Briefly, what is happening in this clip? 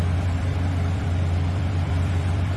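Heavy diesel engine of a large excavator running with a steady low drone.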